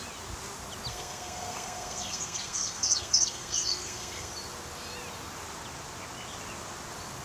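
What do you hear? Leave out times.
Steady hum of a honey bee swarm clustered on a branch.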